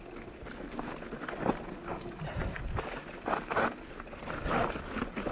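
Enduro mountain bike riding down a rough, rocky trail: tyres rolling and crunching over stones, with a steady run of irregular knocks and rattles from the chain, suspension and frame.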